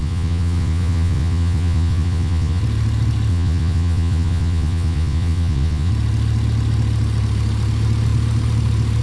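Chevrolet Caprice PPV's 6.0-litre L77 V8 idling steadily. It runs on thick 10W-60 oil with cylinder deactivation (AFM) disabled, which the owner uses to quiet the chirp of a failing roller lifter until the cam and lifters are replaced.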